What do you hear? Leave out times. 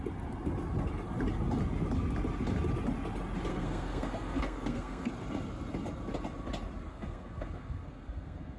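Class 150 Sprinter diesel multiple unit passing and pulling away, its underfloor diesel engines running under power and its wheels clicking over rail joints and points.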